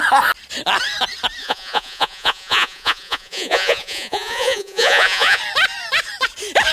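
Hearty laughter: a run of quick, even 'ha-ha' pulses about five a second, which about halfway through turns into a higher, wavering laugh.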